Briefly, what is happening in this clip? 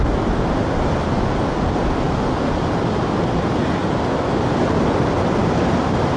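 Steady rush of ocean surf breaking on a rocky coast, mixed with wind, which now and then buffets the microphone in low gusts.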